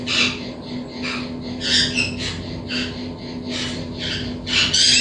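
A mother raccoon and two kits feeding at a metal bowl of cat food: a run of short, raspy sounds about two a second, the loudest near the end.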